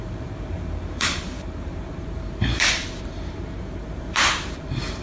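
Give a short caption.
Open-hand slaps on a person's body, about eight sharp smacks.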